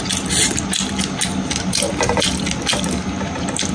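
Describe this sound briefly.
Spaghetti stir-frying in a pan, sizzling steadily with a low hum underneath and many scattered crackles and clicks throughout.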